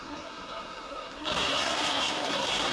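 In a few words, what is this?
milling machine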